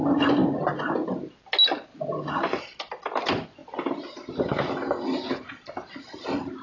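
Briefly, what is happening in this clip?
Electric sewing machine stitching slowly in stop-and-start runs.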